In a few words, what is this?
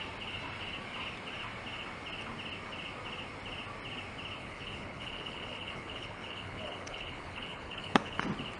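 insect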